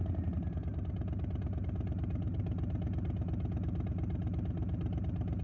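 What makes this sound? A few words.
motorcycle engine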